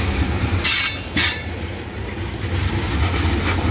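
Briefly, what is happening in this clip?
Freight train of tank cars rolling past: a steady low rumble of wheels on the rails.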